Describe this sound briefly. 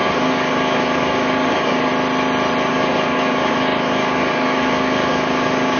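A small nail-salon-kit airbrush compressor running steadily, with the hiss of air and thinned acrylic paint spraying from the airbrush.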